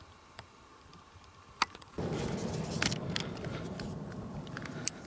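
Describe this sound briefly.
Scattered clicks of handling on stones.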